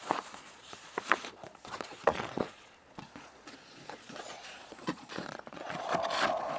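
Scattered light knocks and rustling of handling noise at irregular intervals, the loudest knock coming near the end.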